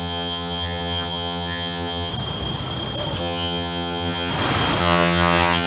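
Insects in the tree canopy keeping up a steady high-pitched drone of several held tones, over a low background noise that grows a little after about four seconds.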